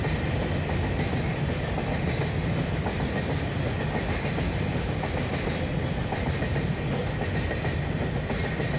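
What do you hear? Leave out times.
Empty ballast hopper wagons of a freight train rolling past: a loud, steady rumble with the wheels clicking over rail joints.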